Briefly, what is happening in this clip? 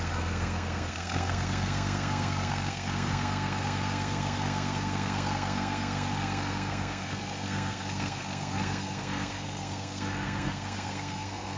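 Massey Ferguson 241 Dynatrack tractor's three-cylinder diesel engine running steadily under load as it pulls a seven-tine cultivator through the soil.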